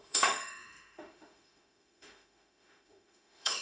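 Glass clinking as a glass bowl of raspberries knocks against a tall glass jar of sangria while the berries are added: a sharp, ringing clink about a third of a second in, a lighter tap around a second, and another sharp clink near the end.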